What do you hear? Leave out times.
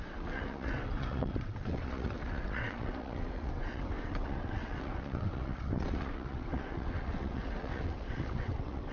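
Mountain bike riding a dirt trail: steady wind rush on the microphone with tyres rolling over dirt and stones.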